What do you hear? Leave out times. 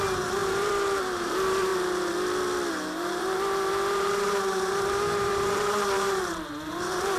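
Four Tiger Motors MT1306-10 brushless motors spinning 5x3 two-blade props on a mini quadcopter, heard from on board. It is a steady whine whose pitch dips and climbs again with each throttle change.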